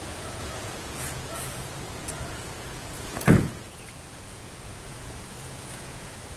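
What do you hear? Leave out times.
Stunt scooter rolling on and landing tricks on a plywood board.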